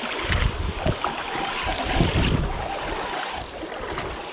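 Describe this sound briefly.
Running river water and gusty wind on the microphone.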